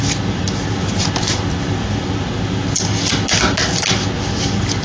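Tarot cards being handled: one sharp snap about one and a half seconds in, then a quick run of crisp card snaps and clicks between about three and four seconds in as cards are drawn from the deck and laid on the table, over a low steady hum.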